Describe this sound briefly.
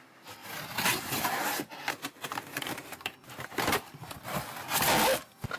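Cardboard shipping box being opened by hand: packing tape ripping and cardboard flaps scraping and rustling in several loud, rough surges as the box is pulled open and the boxed keyboard slid out.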